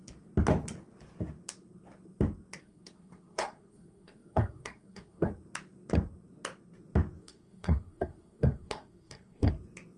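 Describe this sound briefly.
Syrup squirted from plastic squeeze bottles onto ice cream.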